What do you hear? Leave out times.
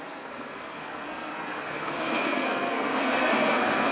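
A tram running along its track, with a steady high whine over the rolling noise.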